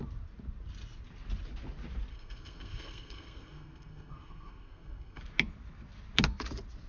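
Flat-tip screwdriver prying a plastic trim cover off a seatbelt's upper anchor: faint scraping, then two sharp plastic clicks about a second apart past the middle as the cover comes free.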